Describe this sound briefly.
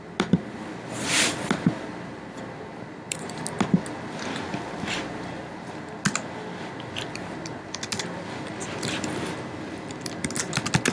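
Computer keyboard and mouse clicks: scattered single clicks.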